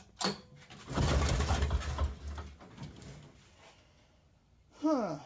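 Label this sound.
snowmobile engine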